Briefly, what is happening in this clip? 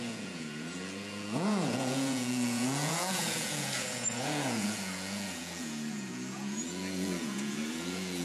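Stunt motorcycle's engine revving up and down over and over while it is ridden through stunts, its pitch rising and falling many times.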